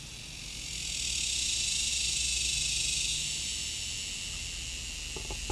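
Cicada chorus: a dense, high buzz that swells about half a second in and eases off after the middle, over a low steady rumble of road traffic.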